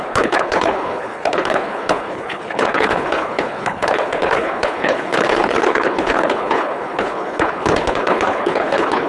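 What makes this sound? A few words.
fireworks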